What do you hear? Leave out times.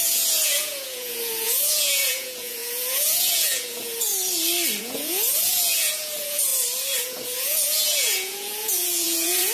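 A rotary tool spinning a Roloc bristle disc scrubs the bare metal of a tank. Its motor whine wavers in pitch as the brush is pressed and lifted, under a scratchy hiss from the bristles on the metal.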